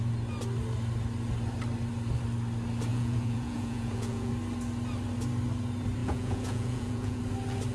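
An engine running steadily at an even speed, with a faint tick repeating about once a second.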